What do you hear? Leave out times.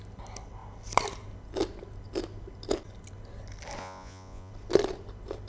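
Close-up chewing of crisp unripe green mango, with a series of short, sharp crunches.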